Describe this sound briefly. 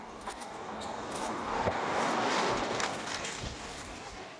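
A road vehicle driving past.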